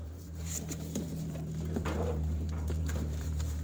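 Hands rummaging through papers and boxes on a cluttered workbench: paper rustling and light knocks, with a sharp tap about three-quarters of a second in, over a steady low hum.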